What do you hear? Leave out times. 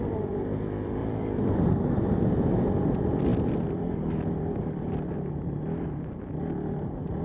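Honda CRF trail bike's single-cylinder engine running under throttle while riding a rocky gravel track.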